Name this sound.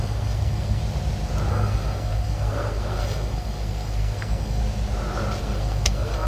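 lock pick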